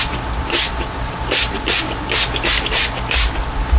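Heat-protectant pump spray bottle spritzed onto hair, about eight short hissing squirts at uneven intervals, faint.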